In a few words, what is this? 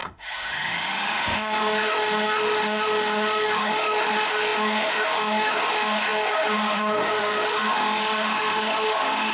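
palm sander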